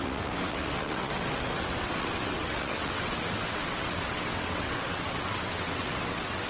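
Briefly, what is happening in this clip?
Heavy rain falling, a steady dense hiss.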